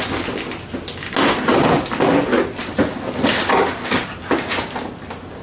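Brown paper wrapping of a parcel rustling and crackling as it is handled and cut open with a knife, in irregular bursts, loudest in the first half.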